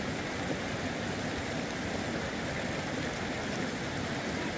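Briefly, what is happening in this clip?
Strong, fast-flowing river current rushing steadily, an unbroken wash of whitewater noise.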